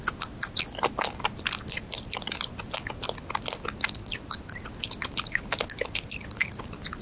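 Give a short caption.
Close-miked chewing of a macaron: a dense stream of quick, crisp crunches and moist mouth clicks as the shell and filling are bitten and chewed, sped up to double speed.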